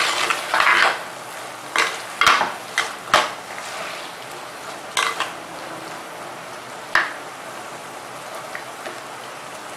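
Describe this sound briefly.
Shallots, garlic and curry leaves sizzling in oil in a clay pot.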